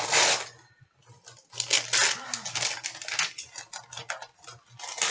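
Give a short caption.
Paper and plastic gift wrapping crinkling and rustling as it is handled and pulled open.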